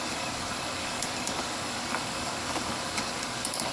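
Irregular light clicks from an oscilloscope's control knob being turned to scroll the captured waveform: single clicks spread out, then a quick run of about four near the end, over faint steady background noise.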